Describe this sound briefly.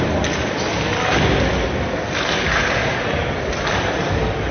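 A few irregular thuds in a large echoing hall during a team game, over a background of voices.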